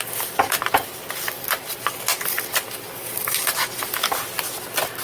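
Kraft paper bag crinkling and crackling in the hands as its sealed flap is peeled open, in irregular sharp crackles.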